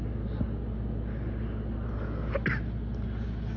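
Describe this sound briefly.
Steady low background rumble, with sharp clicks.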